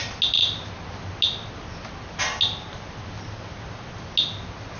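Inspector Geiger counter chirping once for each detected count: short high beeps at irregular, random intervals, about nine in all, some in quick pairs or triplets. A sheet of metal over the sample is meant to stop the beta, so the counts are what gets through it. A soft knock comes about two seconds in.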